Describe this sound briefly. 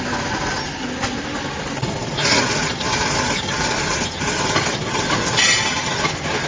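BOSM DS1020 CNC drilling machine drilling small holes through a steel sieve plate under coolant spray: a steady machine noise of the spindle and drill cutting.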